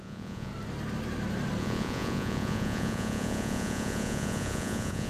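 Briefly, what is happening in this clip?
CF Moto X10 1000 ATV engine running steadily under way on a trail.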